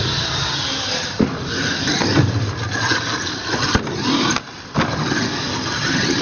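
Radio-controlled monster truck running hard: its motor and tyres make a steady rushing noise on the wet concrete floor. A few sharp knocks come as it lands and bounces after a flip.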